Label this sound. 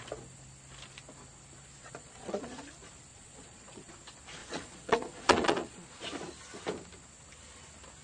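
knocks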